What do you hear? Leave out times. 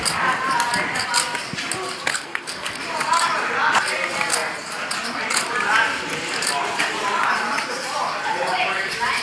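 Poker chips clicking against each other as players handle their stacks, with scattered sharp clicks, under low murmured conversation at the table.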